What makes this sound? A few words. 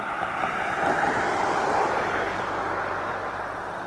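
kingfisher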